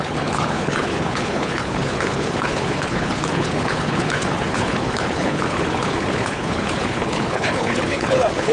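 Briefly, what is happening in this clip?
Many marathon runners' footfalls slapping on the road as they pass in a steady stream, over a background of indistinct spectator chatter.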